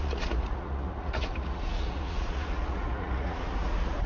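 Steady low rumble of background noise, with a few sharp clicks in the first second and a half.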